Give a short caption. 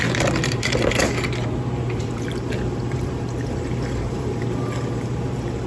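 Drinks being made at a café counter: liquid poured into a glass, over a steady low hum.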